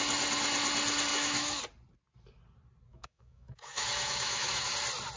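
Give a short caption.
Cordless drill drilling into a small metal part of a bike-suspension damper's compression assembly clamped in a vise.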